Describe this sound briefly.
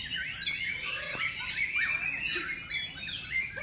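Many caged white-rumped shamas singing at once: a dense, continuous tangle of overlapping high whistles, trills and chatter.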